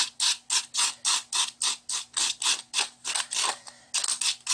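Small knife blade scraping and shaving dry floral foam in quick, even strokes, about three a second, with a brief pause near the end before the strokes resume.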